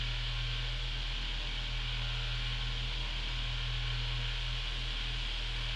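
HO scale model Shay locomotive running slowly along the track, heard as a steady low electrical hum with an even hiss over it.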